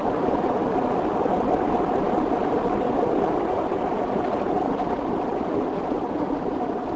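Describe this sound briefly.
Steady road and engine noise from a car driving.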